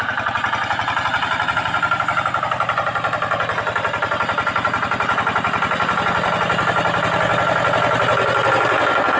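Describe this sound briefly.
Single-cylinder diesel engine of a Quick two-wheel hand tractor running steadily under load while pulling a harrow through dry soil, with a fast, even chugging beat.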